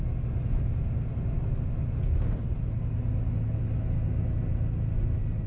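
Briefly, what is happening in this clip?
Volvo B9R coach with a Caetano Levante body heard from inside the passenger cabin: its 9.4-litre six-cylinder diesel engine runs with a steady low drone under road and tyre noise as the coach drives along.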